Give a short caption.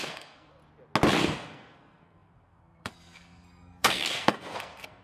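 Rifle shots from a Marlin 783 bolt-action .22 WMR.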